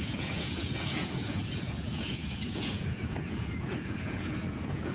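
Freight train of hopper wagons rolling past, a steady loud rumble of steel wheels on the rails with a rattling hiss above it.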